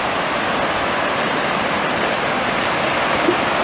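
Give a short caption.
Mountain stream rushing, a dense, steady water noise that grows gradually louder.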